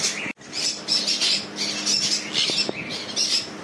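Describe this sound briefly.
A flock of sun conures screeching, with many short, shrill squawks in quick succession and overlapping. A low steady hum lies underneath.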